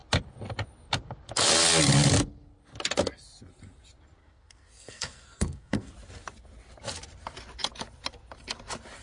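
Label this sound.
power tool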